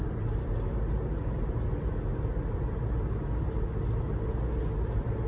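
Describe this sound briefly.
Steady road and engine noise inside a car's cabin cruising at highway speed, a low, even rumble.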